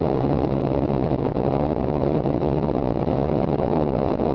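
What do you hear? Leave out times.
Wind buffeting the microphone of a moving motorcycle, with the steady note of the Yamaha TZR250's two-stroke engine underneath, cruising at a nearly constant speed with only slight changes in pitch.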